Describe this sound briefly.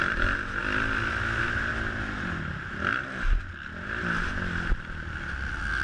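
Motocross bike engine revving up and dropping off again and again as the throttle is opened and closed. It is heard from a helmet-mounted camera, with a steady rushing noise over it and occasional sharp thumps.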